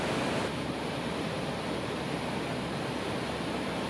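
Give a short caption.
Steady rushing airflow noise on an airliner's flight deck at cruise.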